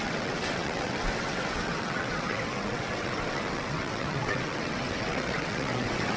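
Steady rushing noise of wind blowing across the microphone, with no distinct events.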